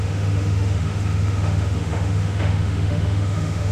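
Steady low electrical hum of a kitchen exhaust fan, with the faint even hiss of a gas burner flame beneath it and a few soft ticks.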